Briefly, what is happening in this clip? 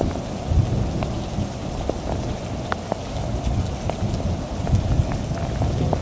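Heavy rain falling steadily on a garden lawn and paving.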